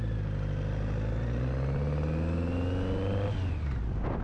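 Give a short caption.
BMW K100 'flying brick' motorcycle engine running at a steady cruise.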